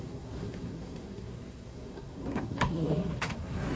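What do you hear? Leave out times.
Metal door knob on an interior door being gripped and turned.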